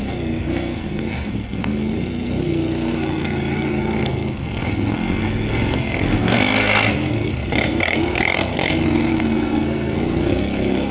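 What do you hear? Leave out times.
Can-Am Outlander XMR 1000R ATV's V-twin engine running and revving up and down as it works through mud.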